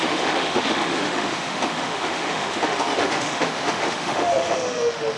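Running noise of a 521-series electric train heard inside the cab, with wheels clicking over the rails in quick succession. About four seconds in, a motor whine sets in and falls in pitch as the train slows for a station.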